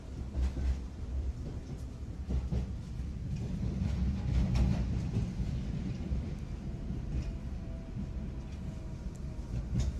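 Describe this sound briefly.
An 81-740/741 Rusich metro train, heard from inside the car: a steady low rumble of wheels on rail with occasional clicks over rail joints.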